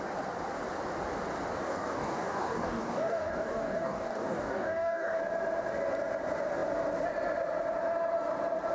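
Echoing noise of an indoor pool during a water polo game: continuous splashing from swimming players mixed with voices. A steady pitched tone joins about three seconds in and holds on.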